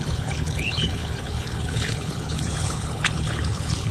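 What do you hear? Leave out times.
Steady low outdoor rumble, with a few faint clicks and rustles as hands work in wet grass and mud at the water's edge.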